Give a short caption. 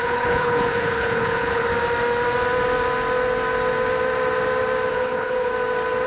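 Radio-controlled helicopter's motor and rotor running in flight: a steady whine of several held tones whose pitch wavers slightly with throttle, over a rushing noise.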